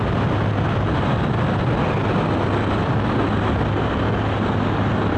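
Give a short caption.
Motorcycle engine running steadily at cruising speed, mixed with wind and road noise on the on-bike microphone.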